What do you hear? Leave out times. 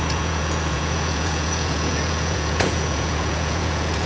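Fire truck engine idling with a steady low drone.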